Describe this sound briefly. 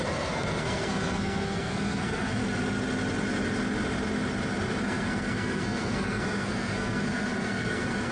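Diesel engine of a Case backhoe loader running steadily as the machine drives.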